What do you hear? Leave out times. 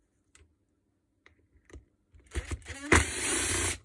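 Small electric screwdriver running in short bursts to back out two bolts inside the housing of a Makita DHR242 rotary hammer.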